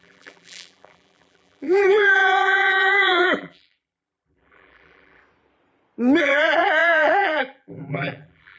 Old man scream
oldman, old